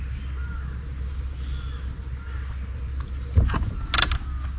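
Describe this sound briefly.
Wild birds calling.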